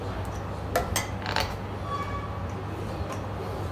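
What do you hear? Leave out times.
A few sharp metallic clicks and clinks as hand tools and the compression-gauge hose fitting are handled on the cylinder head of a 2.7-litre V6 turbodiesel, over a steady low hum.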